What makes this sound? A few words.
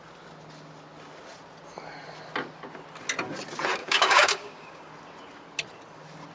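towels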